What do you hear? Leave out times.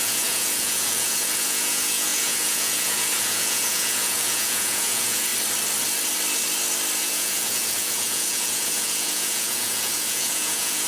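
Pneumatic planishing hammer working a steel panel.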